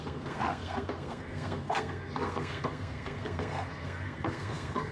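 Wooden spatula stirring and scraping cooked noodles and vegetables in a wok, with irregular scrapes and taps against the pan, the sharpest about two seconds in, over a faint sizzle as the last of the water cooks off.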